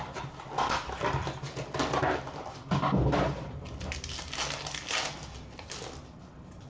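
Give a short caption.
Upper Deck hockey card box and its foil-wrapped packs being torn open and handled by hand: irregular crinkling, rustling and sharp tearing clicks.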